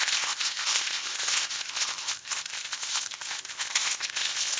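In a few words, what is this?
plastic bag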